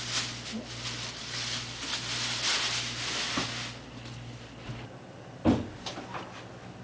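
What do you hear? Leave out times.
A pantry door opening and things being handled on the shelves.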